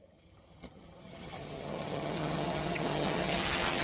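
Steady electrical hum with a broad hiss, faint at first and swelling over about two seconds to a fairly loud, even level. It is the kind of hum and hiss a church sound system or recording chain brings up in a pause between speech.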